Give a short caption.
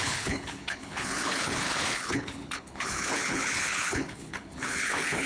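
CNC pipe punching press repeatedly punching holes through square steel tube, a rapid run of sharp metal strikes.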